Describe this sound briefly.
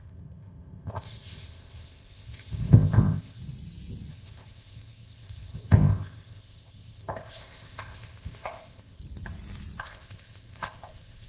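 Wooden spatula stirring and tapping in a ceramic non-stick frying pan over a light sizzle of frying food.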